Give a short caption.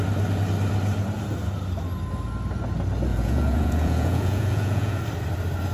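Komatsu D85EX bulldozer's diesel engine running loud and steady as the dozer reverses and pushes forward, its engine note dipping and recovering several times as the load changes.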